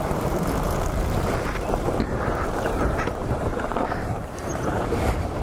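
Dirt bike engine running as the bike rides a rough dirt trail, with wind buffeting the helmet-mounted microphone and a few short knocks from the bike over the ground.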